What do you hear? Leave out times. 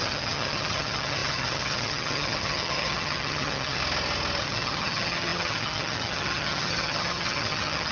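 Old Ford diesel tractor engine running steadily while the tractor drives along at an even throttle.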